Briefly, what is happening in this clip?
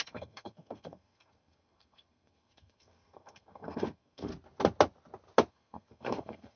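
Craft tools and supplies being handled and put away on a desk: scattered clicks, knocks and rustles in small clusters.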